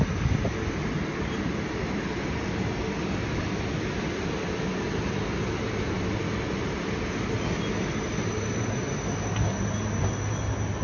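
Dresden CarGoTram electric freight tram rolling past at close range: steady rail and wheel rumble with a thin high whine and a low hum. A few knocks sound near the start, and a whine rises in pitch near the end.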